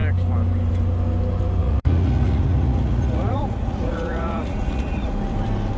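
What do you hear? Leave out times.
Diesel tractor engine running at a steady working speed, heard from inside the cab as a low drone.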